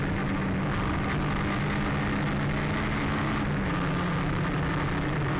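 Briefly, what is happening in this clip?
Rally car engine heard from inside the cabin, running hard at a fairly steady high pitch with small shifts in revs.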